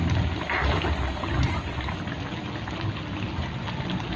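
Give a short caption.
Thick curry gravy bubbling and spluttering as it simmers and reduces in an aluminium wok, with a spatula scraping through it now and then.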